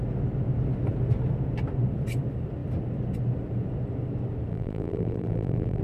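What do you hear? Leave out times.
A car's engine and tyre noise heard from inside the cabin while driving on snow-covered streets: a steady low hum.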